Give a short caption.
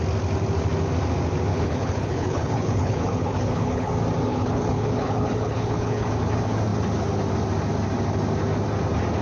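Massey Ferguson 240 tractor's three-cylinder diesel engine running steadily under load, driving a wheat thresher through its PTO shaft. The thresher's drum and fan add a continuous rushing whir.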